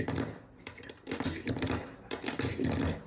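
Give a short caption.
Cartridges being pressed one after another into a Glock pistol magazine.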